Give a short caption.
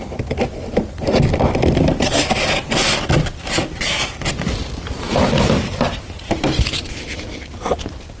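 Plastic spring clamps being squeezed open and clipped onto a glued foam retaining-wall piece: scattered clicks and knocks with rustling of handling between them.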